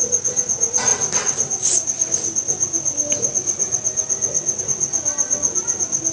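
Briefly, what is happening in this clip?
A cricket chirping in a fast, even, high-pitched trill that goes on steadily.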